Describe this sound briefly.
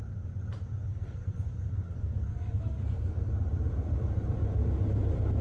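Diesel-hauled passenger train pulling into the station.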